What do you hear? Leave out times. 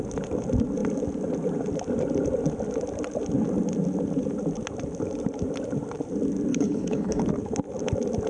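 Underwater ambient noise on a coral reef, recorded with the camera submerged: a steady, muffled low wash of water sound with many faint clicks and crackles scattered throughout.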